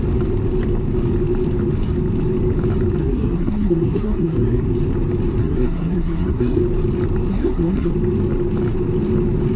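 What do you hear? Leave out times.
Riding noise from a moving bicycle.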